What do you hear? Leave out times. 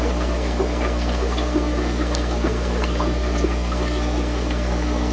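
Air-driven aquarium sponge filters bubbling and trickling steadily, over a constant low hum.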